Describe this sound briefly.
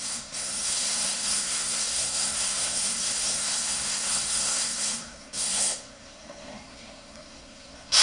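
Airbrush spraying at 60 psi through a homemade screen-covered nozzle cap: compressed air hissing in bursts.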